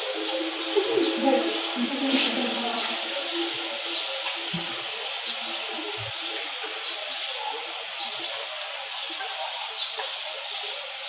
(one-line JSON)
{"title": "вулиця Трудова, Костянтинівка, Донецька область, Украина - тайный разговор", "date": "2019-06-08 11:41:00", "description": "Шум ветра, воркование голубей и голоса двух собеседниц\nЗвук: Zoom H2n и Boya 1000l", "latitude": "48.54", "longitude": "37.69", "altitude": "104", "timezone": "Europe/Kiev"}